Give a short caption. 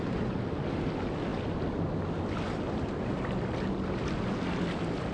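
Steady rush of fast, turbulent river water below a low dam, with wind buffeting the microphone.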